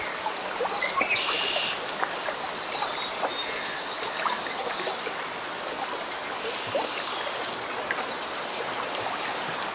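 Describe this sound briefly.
Water lapping and trickling steadily along a lakeshore, with birds chirping in short calls now and then.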